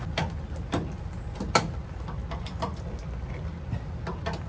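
Scattered light metal clicks and clinks from a tow-hitch light mount being worked into the receiver and tools and parts being handled, with one sharper click a little under two seconds in and a few quick ticks near the end.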